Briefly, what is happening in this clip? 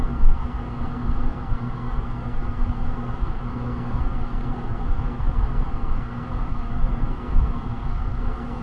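Steady machine hum: several even low tones that do not change, over a fluttering low rumble.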